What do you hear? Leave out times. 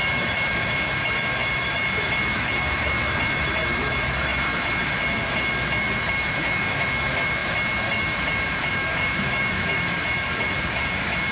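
N scale model train, Susquehanna locomotives pulling a long string of double-stack well cars, running steadily along the track: an even mechanical rush with a few high, steady whining tones that don't change.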